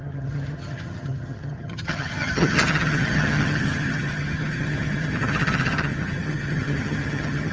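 1993 BMW 318i's four-cylinder engine cranking on the starter for about two and a half seconds, then catching and running steadily. This is the first start after a replacement engine computer (DME) was fitted to cure its crank-no-start.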